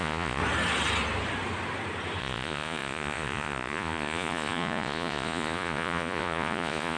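Steady road-traffic rumble from vehicles on the concrete overpasses, with a deeper, louder rumble swelling about half a second in as a heavy vehicle passes.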